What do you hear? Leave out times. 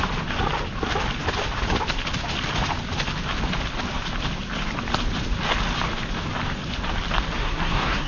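Bicycle tyres rolling over dry fallen leaves on a dirt trail, a continuous crackling rustle with a low rumble underneath.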